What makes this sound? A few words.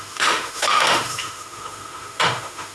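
spoon and pot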